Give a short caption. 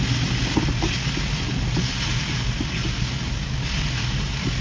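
Food sizzling in hot oil in a frying pan.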